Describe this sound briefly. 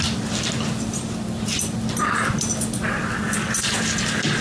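A puppy playing with a toy: scattered knocks and scuffles.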